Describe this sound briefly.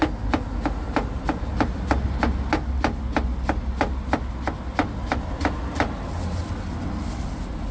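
Kitchen knife slicing an onion on a wooden cutting board.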